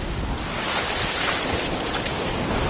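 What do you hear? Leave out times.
Small surf waves washing up onto a sandy beach, with wind buffeting the microphone.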